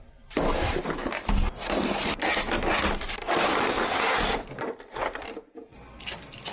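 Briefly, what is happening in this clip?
Cardboard toy box being opened by hand.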